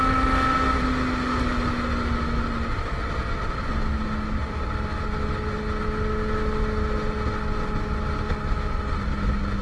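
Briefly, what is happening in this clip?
Motorcycle engine running at a steady cruise heard from the bike itself.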